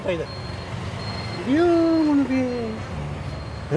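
Men's voices speaking in short bursts, one drawn out and falling in pitch, over a steady low hum of street or vehicle noise.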